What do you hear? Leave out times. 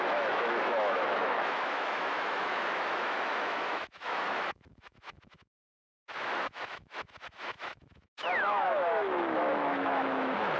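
CB radio receiver on channel 28 picking up skip, giving a steady rush of static.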